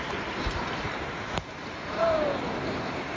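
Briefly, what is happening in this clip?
Ocean surf: waves breaking and washing in as white water, with wind buffeting the microphone.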